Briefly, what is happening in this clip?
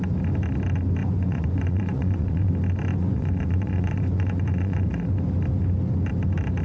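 Motorboat engine running steadily at cruising speed, a constant low hum, with water rushing and splashing along the hull.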